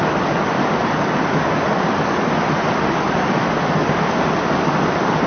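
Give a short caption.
Fast, swollen river water rushing and churning over rocks as white water: a loud, steady rush whose brighter, hissing part drops away and returns abruptly a few times.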